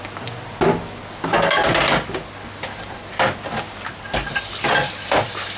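A metal spoon knocking and scraping against an aluminium cooking pot of stew: a sharp knock about a second in, a run of clattering around two seconds, then more knocks and scraping toward the end.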